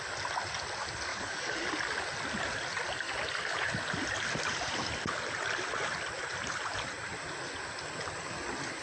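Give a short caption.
River water swishing and lapping around people wading through it.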